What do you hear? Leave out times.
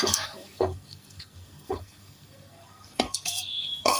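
Steel ladle stirring a pot of simmering chickpea curry, with irregular scrapes and clinks of metal against the non-stick pot.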